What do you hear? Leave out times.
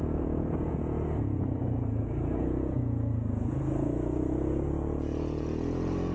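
ATV engine running.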